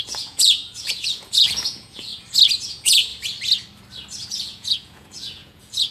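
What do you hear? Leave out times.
Well-grown house sparrow nestlings, a day from fledging, chirping from the nest.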